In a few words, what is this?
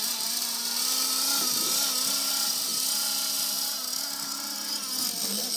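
RC boat engine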